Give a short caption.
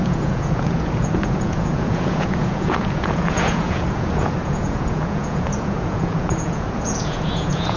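Outdoor ambience: a steady low rumble of wind, with scattered faint, short high chirps and a few soft rustles and clicks.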